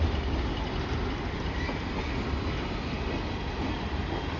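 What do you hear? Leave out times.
Norfolk Southern freight train's boxcars and tank cars rolling past: a steady rumble of steel wheels on rail, with clicks as the wheels pass over the track.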